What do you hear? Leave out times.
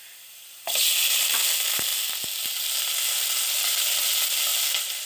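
Chopped chicken going into hot oil with browned onion and garlic in a pot.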